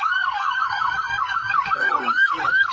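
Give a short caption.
Several police car sirens sounding at once, mixing fast yelps and slow wails, growing steadily louder as the vehicles approach.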